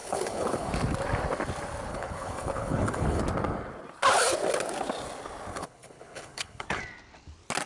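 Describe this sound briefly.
Skateboard wheels rolling on concrete.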